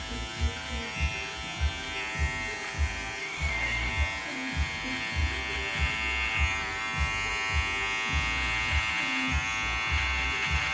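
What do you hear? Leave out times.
Gamma+ Boosted cordless hair clipper running steadily while cutting close around the ear and nape, its motor giving an even buzz.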